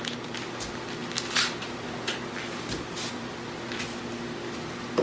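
Red dipped rubber coating being ripped and peeled off by gloved hands: scattered short rubbing and tearing sounds at irregular moments, over a steady low hum.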